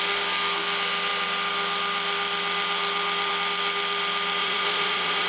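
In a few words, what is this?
electric toothbrush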